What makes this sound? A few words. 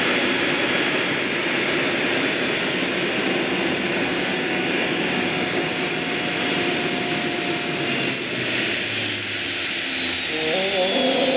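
turbine engine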